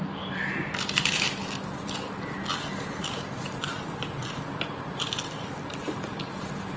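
Crunching and crackling of crisp fried food, such as pork crackling and fried dried fish, being bitten and broken up while eating by hand. A dense burst comes about a second in, then scattered single crackles, over a steady low hum.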